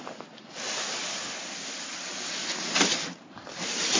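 A plastic sled dragged over snow: a steady scraping hiss starts about a second in and runs for a couple of seconds. It has a sharper crunch near the end.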